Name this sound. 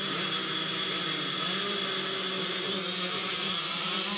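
motorcycle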